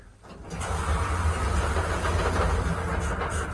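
KONE MonoSpace lift running with a steady low rumble that swells up about half a second in, ending in a sharp knock near the end.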